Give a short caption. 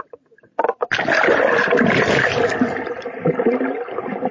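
Swimming-pool water heard from an underwater camera.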